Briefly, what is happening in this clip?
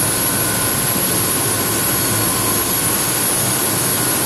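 Loud, steady noise of a crew boat's diesel main engines running underway.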